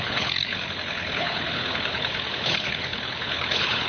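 Tractor diesel engines running steadily, with three short sharp sounds over the engine noise: about half a second in, around two and three-quarter seconds, and near the end.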